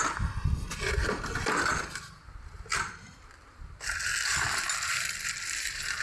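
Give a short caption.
Bamboo ladder knocking and clattering as it is set up against a wall.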